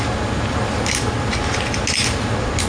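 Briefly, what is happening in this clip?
Scattered sharp metallic clicks and taps from handling the parts of a wheelchair caster wheel as it is put back together with its copper bushings.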